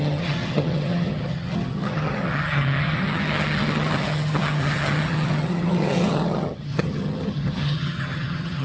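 Competing car's engine revving hard through a tarmac sprint course. Its pitch rises and falls several times as it accelerates, changes gear and lifts for the corners, with a brief drop and a sharp click about six and a half seconds in.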